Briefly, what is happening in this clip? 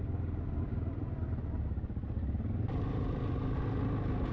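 Quad bike (ATV) engine running steadily while riding.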